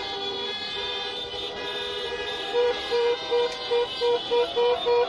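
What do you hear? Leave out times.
Many car horns honking together in celebration, several held notes overlapping.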